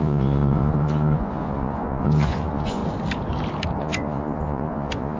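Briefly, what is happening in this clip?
Steady low background rumble.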